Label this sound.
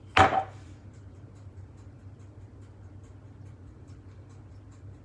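fork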